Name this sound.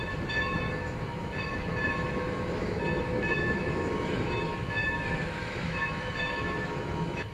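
locomotive bell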